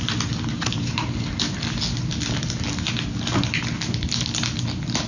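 Foil wrapper of a Pokémon Burning Shadows booster pack crinkling as it is opened and handled by hand: an irregular run of short, sharp crackles.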